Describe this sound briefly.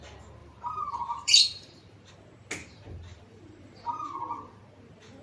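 Caged zebra dove (perkutut) cooing.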